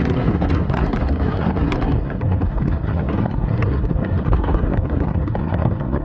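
Strong wind buffeting the microphone in a loud, gusty rumble, over the rush of storm waves breaking and washing across a flooded seafront promenade.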